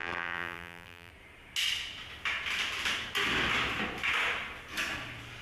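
Hard plastic clunks and knocks from a jug blender being handled with its motor off: the jar and lid are set down and the jar is lifted off its motor base. A sharp knock just after the start, then a run of about seven clunks from about one and a half seconds in, the loudest near the middle.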